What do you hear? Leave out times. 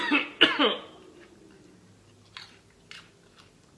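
A person coughs harshly several times in quick succession.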